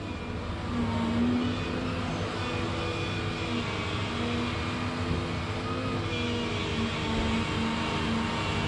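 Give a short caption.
Volvo 235EL crawler excavator's diesel engine running under load as the boom and bucket dig in clay.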